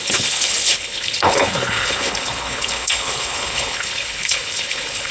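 Food frying in sesame oil in a frying pan over low heat, with a steady soft sizzle. A few knocks and clicks sound over it, the loudest about a second in.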